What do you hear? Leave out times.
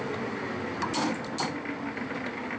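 Metal lathe turning slowly while it winds 3/16-inch stainless steel rod into a tight coil on a mandrel.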